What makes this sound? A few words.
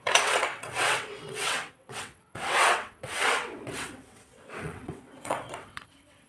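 hand rubbing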